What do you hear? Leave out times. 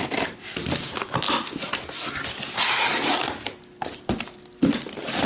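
Cardboard shipping box being handled and unpacked: irregular rustling, scraping and knocks as the small boxes of trading cards inside are pulled out and set down one on another.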